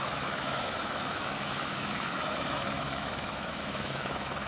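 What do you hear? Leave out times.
Eurocopter AS350 B2 Esquilo helicopter hovering low and settling toward touchdown, its Turbomeca Arriel turbine and main rotor running steadily.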